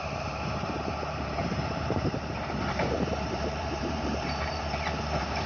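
Komatsu PC200 excavator's diesel engine running steadily, with a cluster of metal clanks and knocks about two to three and a half seconds in as the tracked machine works its way down off the truck.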